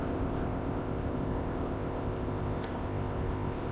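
Steady low rumble of a running engine close by. A faint small metal click about three seconds in comes from a cotter key being worked out of the slack adjuster's clevis pin.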